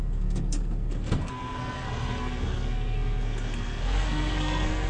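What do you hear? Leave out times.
Tow truck engine running steadily as the wrecker is backed up to the box truck.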